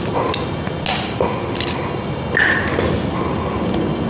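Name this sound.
hand tools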